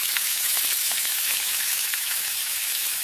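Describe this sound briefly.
Italian sausages with onions and green peppers sizzling steadily in a cast iron skillet over a wood fire, with a few small pops scattered through.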